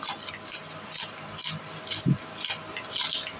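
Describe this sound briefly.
A person chewing a mouthful of rice and raw vegetables close to the microphone, with a quick run of about eight crisp crunches.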